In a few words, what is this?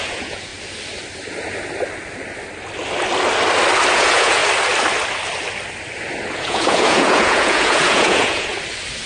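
waves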